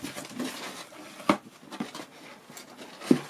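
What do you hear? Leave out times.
Hands handling a fold-out cardboard playset, pressing the floor flat and fitting a wall panel: soft rustling and scraping of card.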